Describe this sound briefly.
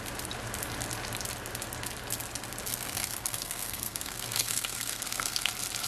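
Rice-paper-wrapped rolls sizzling as they fry in oil in a nonstick pan, a dense crackling with many small pops, over a steady low hum.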